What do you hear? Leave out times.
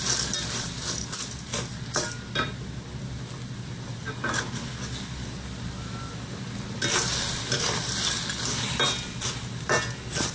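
Clams in their shells being stir-fried in a steel wok.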